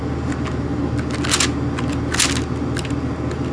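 Paper pages of a coloring book being leafed through by hand, with two brief page-turn swishes, about one and two seconds in.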